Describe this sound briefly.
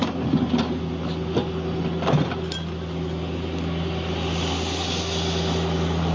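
Cat 305.5E2 mini excavator working, its diesel engine running steadily under hydraulic load.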